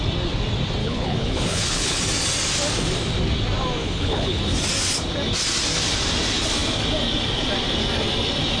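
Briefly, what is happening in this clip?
Austerity 0-6-0 saddle tank steam locomotive running slowly past alongside the coaches during its run-round.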